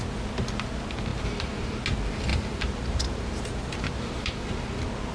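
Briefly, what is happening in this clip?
Light plastic clicks and taps as clear plastic lightning-effect pieces are handled and snapped together, a few scattered ticks.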